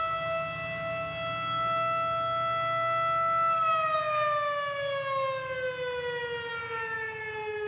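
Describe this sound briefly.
Fire siren sounding.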